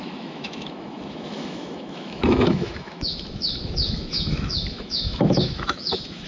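Kayak paddle strokes in a mangrove channel, with loud knocks and splashes about two and a half seconds in and again about five and a half seconds in. A bird repeats a short, high, falling note about three times a second from about halfway through.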